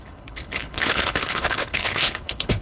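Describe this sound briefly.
Foil anti-static bag crinkling and crackling as it is handled and pulled open, in several short irregular bursts with quieter gaps between.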